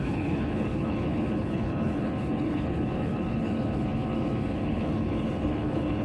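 Airbus A321 jet engines heard from inside the cabin during taxi: a high whine rises and then holds steady about half a second in, over a loud low rumble.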